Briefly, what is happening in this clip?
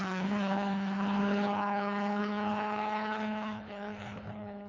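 Classic rally cars racing past one after another on a closed tarmac road stage, each engine revving hard, its pitch rising and falling through gear changes as it approaches and passes.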